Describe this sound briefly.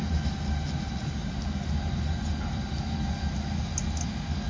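Steady low running rumble of a moving electric local train, heard from inside the carriage.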